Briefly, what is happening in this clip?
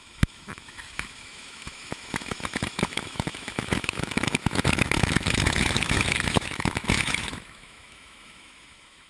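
A shallow woodland stream trickling faintly.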